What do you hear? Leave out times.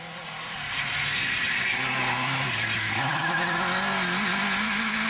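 Mini sand rail buggy powered by a Suzuki GSX-R 750 inline-four motorcycle engine, revving hard as it drives past.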